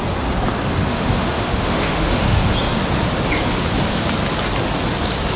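Outdoor ambience: a steady rustling hiss with low wind rumble on the microphone, and a few faint bird chirps.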